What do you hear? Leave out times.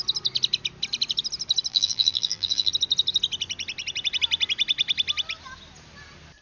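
White-rumped shama singing: a very fast rattle of rapidly repeated high notes.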